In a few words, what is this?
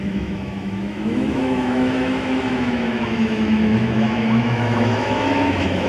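car engine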